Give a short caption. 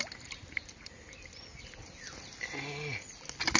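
Hands squelching and digging in wet mud, with a few sharp wet clicks and splats.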